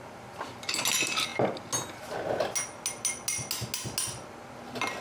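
Hammer tapping a wrench on a Maytag Model 72 engine's cylinder-head nut to break it loose: a few clanks about half a second in, then a run of about seven sharp metallic taps with a short ring after each, about four a second, and two more near the end. The nuts are crusted and a little rounded, hard to get a grip on.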